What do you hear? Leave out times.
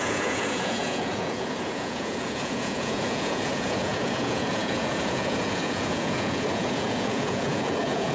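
Canadian Pacific diesel-hauled freight train passing close by.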